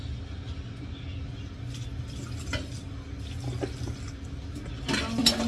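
Dishes being washed at a kitchen sink: small clinks of dishes and utensils, then water from the tap running louder for a moment near the end, over a steady low hum.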